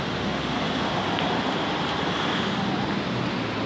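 Steady city street background: an even hum of road traffic with no single event standing out.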